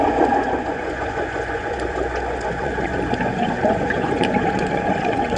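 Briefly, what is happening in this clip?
Underwater sound: faint crackling clicks.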